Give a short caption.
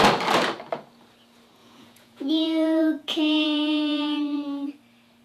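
Plastic toy tools clattering and rattling as a plastic toolbox is tipped over and emptied onto a table.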